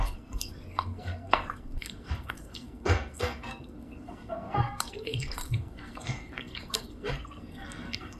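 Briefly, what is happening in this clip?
Wooden spatula stirring thick sesame paste with water in a ceramic bowl.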